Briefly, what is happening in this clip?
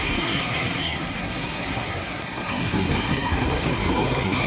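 Steady road and traffic noise from a moving vehicle running alongside the Darjeeling Himalayan Railway steam toy train.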